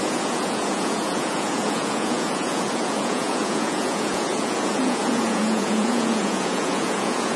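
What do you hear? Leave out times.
Steady rush of a muddy flash-flood torrent pouring through the streets, an even hissing noise.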